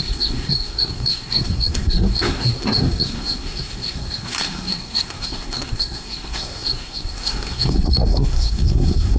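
Ducklings peeping steadily, short high peeps about three or four a second, over knocks and clanks from an aluminium telescopic ladder being climbed. A louder low rumble comes near the end.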